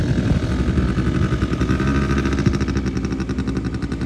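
Small ATV engines running as several quad bikes ride around the track. The sound is a steady engine hum with a fast, even pulse.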